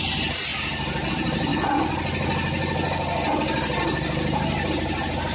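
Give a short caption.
Factory machinery in a plastic-bottle plant running with a steady hum.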